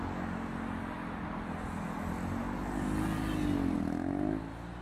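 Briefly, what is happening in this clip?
KTM 390 Duke's single-cylinder engine revving up and down over and over as the motorcycle accelerates and brakes through a gymkhana cone course.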